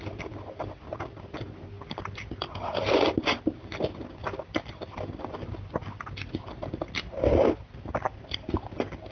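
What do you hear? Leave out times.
Close-miked eating: noodles slurped and bakso tahu (tofu meatballs) chewed from a bowl of spicy broth. The sound is a run of small wet clicks.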